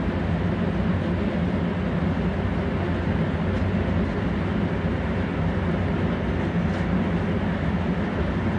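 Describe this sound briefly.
Steady rolling noise heard inside an InterCity passenger coach running at speed: a constant rumble of wheels on rail with a low hum, and an occasional faint tick.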